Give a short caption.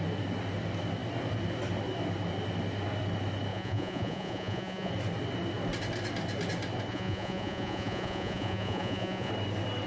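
Bakery dough machines running: a dough rounder and its conveyor belt.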